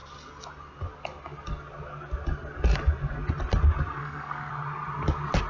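Handling noise: rustling with scattered clicks and knocks, the loudest about three and four seconds in, over a steady low hum.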